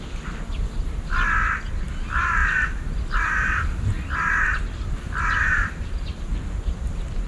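A crow cawing five times, about one caw a second, faint against a low steady background rumble.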